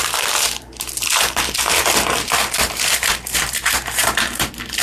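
Clear plastic packaging sleeve crinkling as hands open it and work a fabric mouse pad out, a rapid, irregular run of crackles.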